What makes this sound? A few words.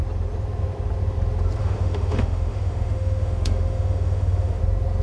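vehicle engine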